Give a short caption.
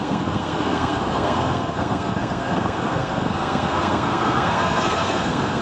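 A motorcycle running steadily while being ridden along a road, its engine note mixed with road and wind noise, the pitch drifting slowly up and down with speed.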